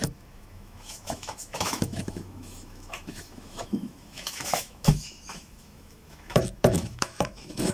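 Handling noise from a phone held against clothing as it is moved about: irregular rustling, clicks and knocks, with one louder thump a little past the middle.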